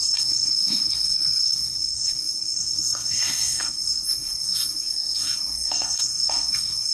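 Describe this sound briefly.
Steady, high-pitched chorus of insects, crickets by its kind, with occasional soft clicks and knocks.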